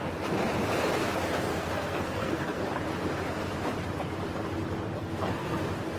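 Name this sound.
waves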